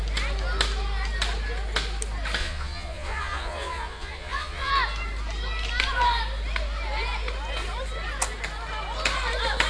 (f)luisterfoon tijdens huttenbouwdag
de (f)luisterfoon tijdens de huttenbouwdag
children building huts and speaking through sounding tubes